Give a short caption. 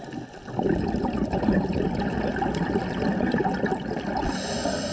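Scuba diver breathing through a regulator underwater: a short hiss on each inhale.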